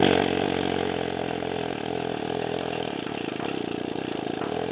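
Needle scaler hammering rapidly on a fresh nickel weld bead on cast iron, peening the weld so that the metal expands as it shrinks and does not put stress on the cast iron. It starts abruptly about half a second in, runs steadily, and cuts off near the end.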